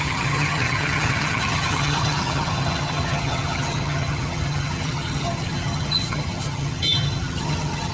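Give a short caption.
Busy roadside street-market ambience: a steady low rumble of motorbikes and traffic, with people talking nearby.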